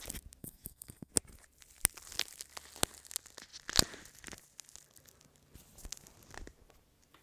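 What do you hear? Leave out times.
Clear slime packed with foam beads being squeezed and worked around a microphone buried in it: dense, irregular sticky crackles and pops.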